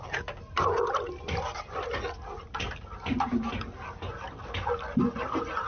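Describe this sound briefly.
Steel ladle stirring watery arbi (taro) curry in a metal kadhai: the liquid sloshes, and the ladle clinks and scrapes against the pan at irregular intervals.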